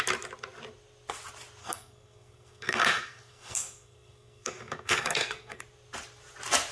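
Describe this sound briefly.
Small hard everyday-carry items (a pen, a folding knife, a flashlight, a wallet) set down one after another on a wooden table and onto a plastic pistol holster, clicking and clattering in about half a dozen short clusters with pauses between.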